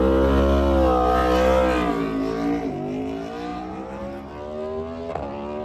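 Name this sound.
motorcycle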